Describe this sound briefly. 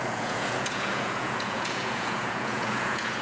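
Ice hockey skates scraping and carving on rink ice, with a stick tapping the puck a few times.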